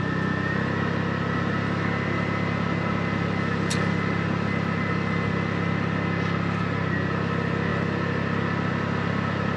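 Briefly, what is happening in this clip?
Side-by-side UTV engine running steadily at trail speed.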